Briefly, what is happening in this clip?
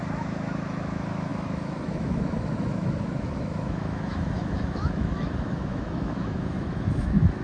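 Outdoor seaside ambience: a steady low rumble with faint distant voices of children playing in the water.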